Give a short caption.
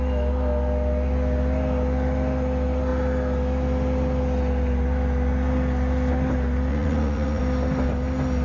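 JCB 135 skid steer loader's diesel engine running steadily, heard from inside the cab.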